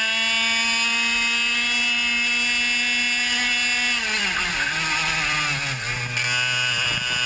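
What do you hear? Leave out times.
Two-stroke racing kart engine heard onboard, running at high revs.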